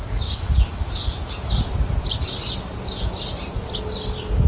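Insects chirping in a steady repeating pulse, about three short high chirps a second, with low thumps and rumbles underneath.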